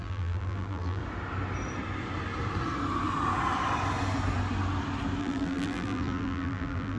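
Background traffic noise: a steady low hum, with a swell of passing-vehicle noise that builds toward the middle and fades.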